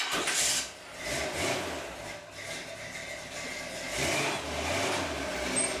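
The 1963 Chevrolet C10 pickup's engine starting with a sudden loud burst. It dips briefly about a second in, then picks up again and runs steadily as the truck is driven forward.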